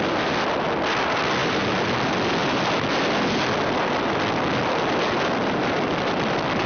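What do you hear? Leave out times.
Loud, steady rush of wind buffeting a phone microphone on a moving motorcycle, mixed with the bike's engine and road noise.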